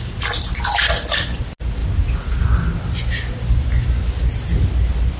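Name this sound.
pouring liquid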